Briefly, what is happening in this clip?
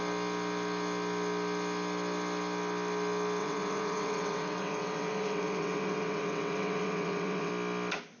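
Rancilio Silvia espresso machine's vibratory pump humming steadily while pulling an espresso shot.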